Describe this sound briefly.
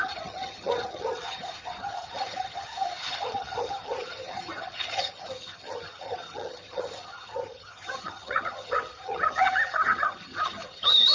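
A litter of young puppies yipping and whining, many short high calls overlapping.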